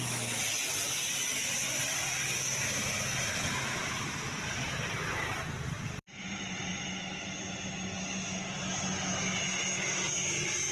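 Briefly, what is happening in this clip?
Twin Pratt & Whitney PW127G turboprops and six-blade propellers of a CASA C-295 transport passing low overhead on landing approach: a loud drone with a high steady whine, the engine note falling in pitch as it goes over.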